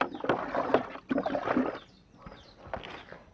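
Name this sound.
water sloshing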